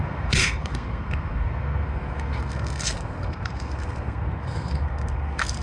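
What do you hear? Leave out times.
Daisy Buck 105 lever-action BB rifle being cocked and handled: a series of sharp metallic clicks and snaps from its lever and action.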